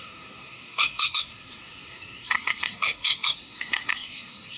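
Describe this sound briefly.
Common moorhen calling.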